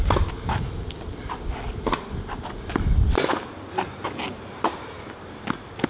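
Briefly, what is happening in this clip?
Tennis ball struck by rackets in a rally.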